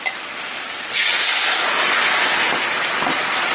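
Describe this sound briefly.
Sliced onion sizzling in hot oil in a stainless-steel frying pan, stirred with a wooden spatula that knocks and scrapes on the pan now and then.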